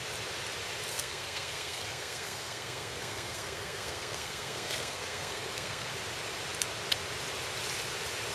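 Hunting knife cutting meat from a deer carcass: a few faint sharp clicks of the blade against meat and bone, the two sharpest close together near the end, over a steady outdoor hiss.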